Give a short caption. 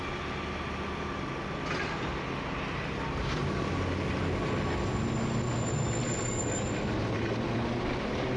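Ex-1938 London Underground tube-stock electric train (Island Line class 483) running through the station.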